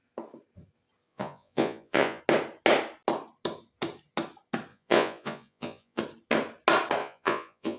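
Ceramic pestle pounding garlic and ginger in a ceramic mortar: a few light taps, then a steady pounding of about three strokes a second, crushing them to a paste.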